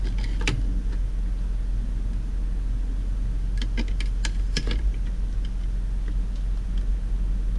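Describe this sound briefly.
Plastic door trim panel being pressed onto a car door.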